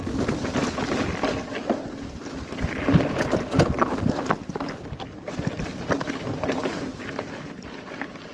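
Mountain bike clattering over a rough, stony trail: tyres knocking on rocks and the bike rattling in a dense, uneven run of knocks, with a harder knock about three seconds in.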